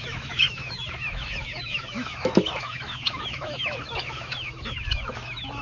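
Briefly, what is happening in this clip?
A flock of young chickens and turkey poults peeping and clucking, many high chirps overlapping the whole time.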